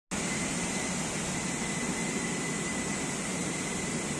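Steady, loud machinery noise of a bottling-line conveyor and the plant around it, with a thin constant high whine over the rumble. The sound drops out for a split second at the very start.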